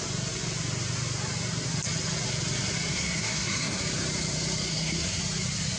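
Steady low rumble with a hiss over it, with one brief high squeak about one and a half seconds in.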